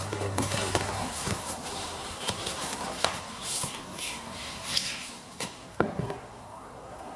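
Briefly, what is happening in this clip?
Handheld heat gun blowing steadily as it heats a vinyl ATV seat cover so the vinyl will stretch.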